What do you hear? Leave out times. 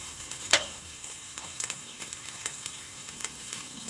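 An egg frying in oil on a hot flat pan.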